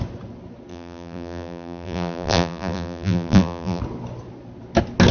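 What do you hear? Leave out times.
Sharp clicks and light taps at irregular intervals as a replacement DC jack and its cable are pressed and fitted into a laptop's plastic base.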